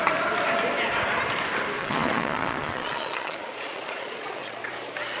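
Indistinct chatter of young hockey players over a steady scrape and hiss of skate blades on the ice of an indoor rink.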